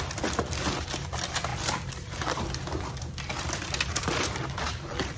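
Crinkling and rustling of a Diamond Dots diamond-painting canvas being unrolled and handled, its clear plastic cover film and stiff paper backing crackling in irregular bursts over a steady low hum.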